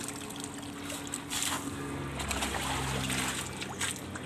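Small splashes and drips of muddy shallow water as a hand works in a bucket holding caught fish and in the water beside it. A low steady hum joins about two seconds in.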